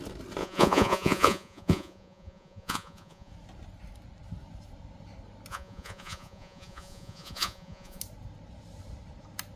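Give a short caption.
Cardboard display box with a clear plastic window being handled and opened.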